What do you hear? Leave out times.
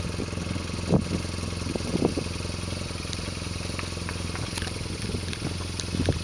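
BMW F650GS and R1200GS boxer-twin motorcycles running at idle with a steady low engine note, with a few brief sharp clicks along the way.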